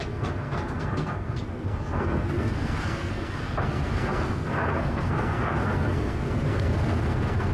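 Typhoon wind gusting, a steady rumble on the microphone that swells in strong gusts, with scattered sharp clicks and knocks, one louder knock about halfway through.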